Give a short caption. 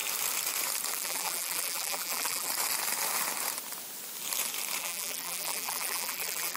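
Tissue paper rubbed and scrunched under fingertips.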